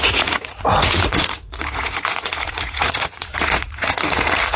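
Paper food wrapper crinkling and tearing in irregular crackly rustles with a few short pauses, as it is pulled away from a hash brown that is stuck to it.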